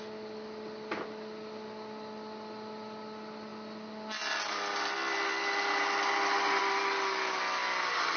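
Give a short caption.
Electric jointer running with a steady motor whine, planing a board in two passes.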